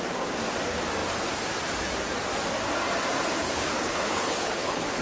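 Steady rushing water noise from a swimming pool during an underwater hockey game.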